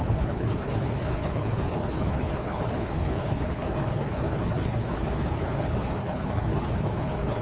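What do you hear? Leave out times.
Steady low rumble of a large ship under way, with a faint steady hum over it and wind noise.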